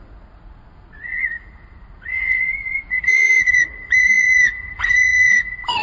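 A series of loud, steady whistled notes on one pitch, each held about half a second with a short slide at its start and end. The first is faint about one and a half seconds in. Near the end the notes give way to a lower, wavering whistle.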